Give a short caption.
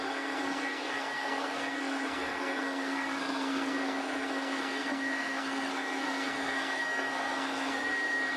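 A 1990s Goblin Laser 2500 Plus upright vacuum cleaner running while it is pushed over carpet: a steady rush of air under a steady high motor whine and a lower hum, growing slightly louder over the stretch.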